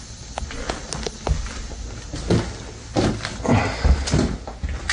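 Footsteps across a floor littered with loose tiles and debris: a few light clicks and taps, then several heavier, irregular steps in the second half.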